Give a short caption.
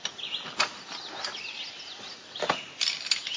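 Metal frame poles of a folding mini camp chair clicking and clinking as the chair is put together.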